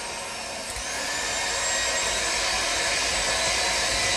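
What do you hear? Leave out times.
Electric hand mixer running steadily, its beaters whisking egg yolks, sugar and Vin Santo into zabaione in a saucepan over a hot-water bath.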